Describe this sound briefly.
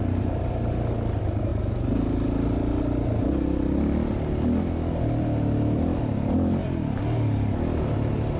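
Honda XR dirt bike's single-cylinder four-stroke engine running under way on a trail, its pitch stepping up and down as the throttle and gears change.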